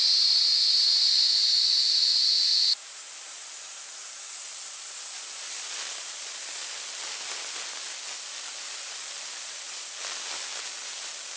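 DIMET gas-dynamic spray gun blasting aluminium powder in a compressed-air jet onto a metal engine part: a steady, loud hiss. About two and a half seconds in, the hiss drops abruptly and loses its strong high note, then carries on evenly.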